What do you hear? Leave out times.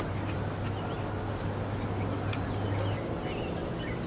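Small songbirds singing and chirping over steady outdoor background noise.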